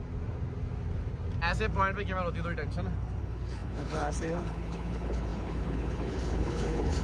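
A truck's diesel engine running steadily, heard from inside the cab as a low rumble.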